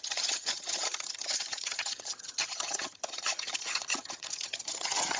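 Clear plastic wrapper crinkling and crackling as gloved hands peel it off a pack of trading cards: a dense, irregular run of crackles.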